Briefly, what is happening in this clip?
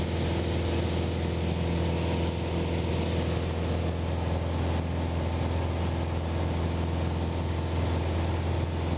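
Beechcraft Musketeer's single piston engine and propeller droning steadily in flight, heard from inside the cockpit: a low, even hum with steady higher tones over it.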